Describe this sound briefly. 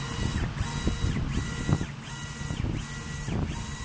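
Stepper motors of a double-head 1390 CO2 laser engraving and cutting machine whining as the laser gantry sweeps back and forth.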